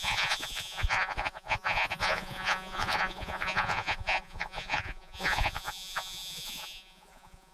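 Underwater bubbling and crackling of a scuba diver's exhaled breath leaving the regulator, a dense burst of gurgles and clicks that lasts about six seconds and then dies down.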